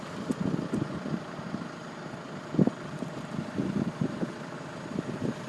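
Diesel engines of several telehandlers running together while they hold a self-propelled crop sprayer lifted between their booms: an uneven low rumble with irregular surges, the strongest about three seconds in.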